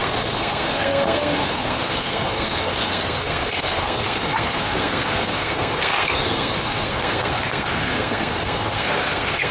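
Steady high-pitched insect drone with a few soft rustles and light knocks as woven plastic sacks are handled on a plastic sheet.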